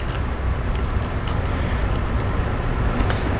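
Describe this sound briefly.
Steady low rumbling background noise, with a few light clicks of plastic model parts being handled.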